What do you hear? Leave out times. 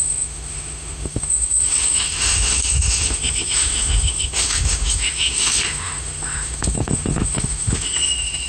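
Riverside outdoor ambience.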